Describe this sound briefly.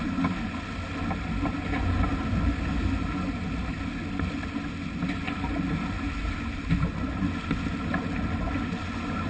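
Sailing yacht under way, heeled in a fresh breeze: a steady rush of water along the hull and bow wave, mixed with wind buffeting the microphone as a low rumble.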